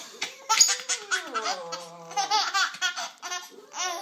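A baby laughing hysterically in repeated high-pitched fits of giggles, set off by paper being ripped. A short, sharp tearing noise comes right at the start.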